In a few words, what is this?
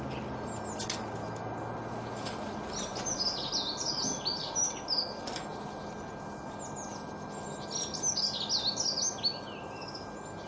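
songbird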